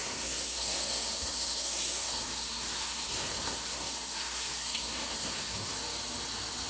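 Kitchen faucet running steadily into a stainless steel sink, the water splashing as hands are rinsed under the stream.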